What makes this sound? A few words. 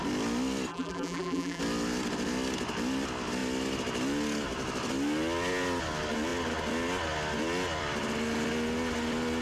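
dirt bike engine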